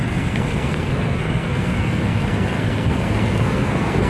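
Steady low outdoor rumble of a parking lot: wind on the phone's microphone and distant traffic.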